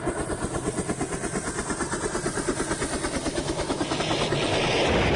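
Helicopter rotor beating with a fast, even chop of about eight beats a second, growing steadily louder. A deep rumble swells in about four and a half seconds in.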